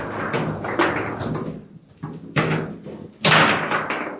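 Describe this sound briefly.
Foosball table in play: irregular sharp knocks and bangs as the ball is struck by the plastic figures and rebounds off the table walls, amid rattling of the rods.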